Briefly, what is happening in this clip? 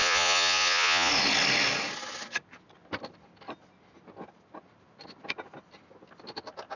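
Electric angle grinder grinding rust off the steel blade of an old woodworking tool.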